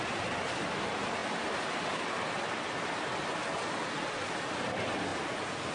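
Steady street ambience: an even hiss of city traffic, with no single sound standing out.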